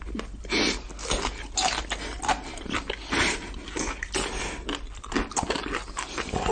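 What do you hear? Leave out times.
People chewing crunchy whole pickles close to the microphone: a steady run of crisp crunches and wet chewing.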